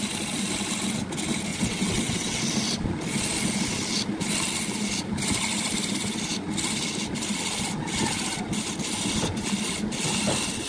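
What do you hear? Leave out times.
Wood lathe running, with a hum from its motor, while a tool scrapes the spinning wooden blank in a steady hiss.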